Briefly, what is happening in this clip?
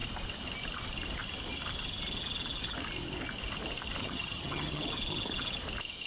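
Night insects, crickets, chirping in a steady pulsing chorus.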